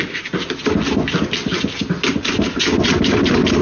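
Bristle brush dabbing and scrubbing oil paint onto primed paper: a quick, irregular run of scratchy taps that thickens about a second in.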